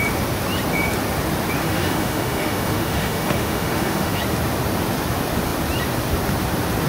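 Outdoor ambience: a steady low rush with a run of short high chirps, some of them rising, about two a second. A single sharp click about three seconds in.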